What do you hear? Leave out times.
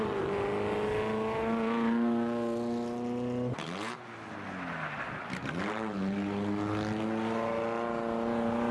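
Vintage racing car engines accelerating hard one after another.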